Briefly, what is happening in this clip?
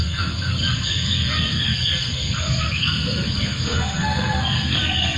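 Morning birdsong.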